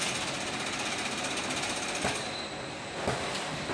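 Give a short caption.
Top-load case packing machine for 2-litre PET bottles running: a steady mechanical clatter of conveyors and the pneumatic gripper head.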